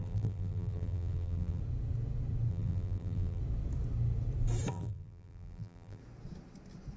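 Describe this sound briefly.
Gloved hands handling wiring-harness connectors and loose wires at a truck's steering column: scattered plastic clicks and rustles.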